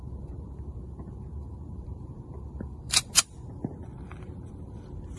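Two sharp metallic clicks about a quarter second apart, a little past halfway, from handling a Smith & Wesson SD9VE 9 mm pistol, over a steady low background rumble. They are not gunshots.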